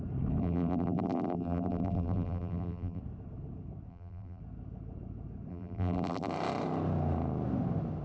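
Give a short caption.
2005 Dodge Ram's 5.7 L Hemi V8 through a true dual straight-pipe exhaust.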